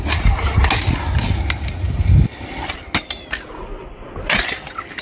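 Freestyle scooter wheels rolling on asphalt with a low rumble that stops suddenly about halfway through, with sharp clacks of the deck and wheels striking the road. The loudest clack comes near the end, as the scooter lands after being whipped around in the air.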